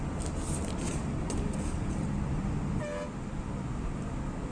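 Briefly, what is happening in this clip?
Bus engine running with road noise, heard from inside the bus on a winding mountain road.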